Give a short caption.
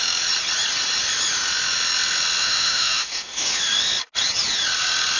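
Electric drill driving a cheap hole saw through the sheet-metal front guard of a Ford Courier, a steady high-pitched cutting and grinding.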